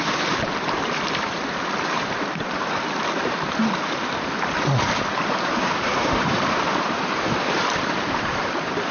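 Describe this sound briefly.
Wading through a shallow river: steady rushing, sloshing water.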